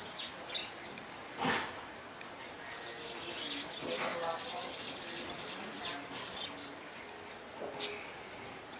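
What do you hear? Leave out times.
House wren (curruíra) singing: two songs of rapid, high chattering notes.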